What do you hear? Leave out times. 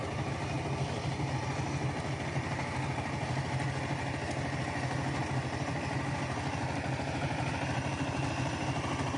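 Single-cylinder diesel engine of a two-wheel power tiller running steadily with an even, fast knock. The engine is driving the rotary tiller through wet paddy mud.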